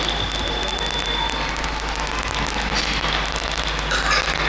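Pause in a talk: a steady low hum and hiss, with many irregular sharp clicks and crackles scattered throughout.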